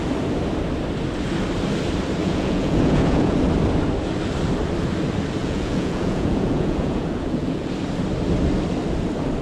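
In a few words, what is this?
ocean waves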